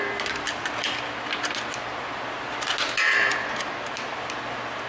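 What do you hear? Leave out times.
Metal hand tools working on a connecting rod cap under the engine.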